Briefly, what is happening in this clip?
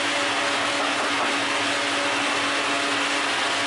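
Steady kitchen noise.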